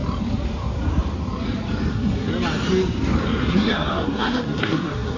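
Pigs grunting in a crowded pen over a steady low rumble, with a few higher calls that bend up and down from about two and a half to four and a half seconds in.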